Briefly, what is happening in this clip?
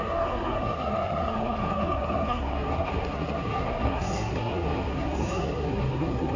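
Metro train running through the station.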